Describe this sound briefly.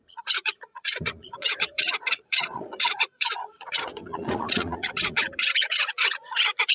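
Chukar partridge calling.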